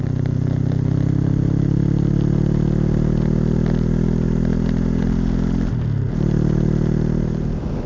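2013 Honda CB500X's 471 cc parallel-twin engine pulling steadily through its Staintune exhaust, its note slowly rising, with a short break in the note about six seconds in. Wind and road noise run underneath.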